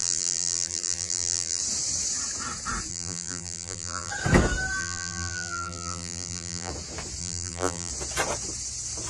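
A rooster crowing once about halfway through, one drawn-out call that falls slightly at the end, over a steady high hiss. A sharp knock comes as the crow begins, and a few light knocks near the end.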